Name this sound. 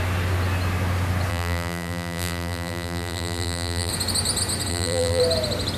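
rooster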